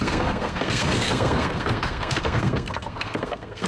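Scrap metal and junk being pulled from a trailer load and thrown onto a pile on concrete: continuous clattering, clanking and scraping, easing briefly near the end.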